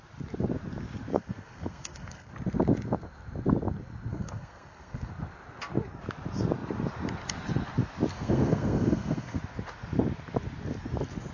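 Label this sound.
wind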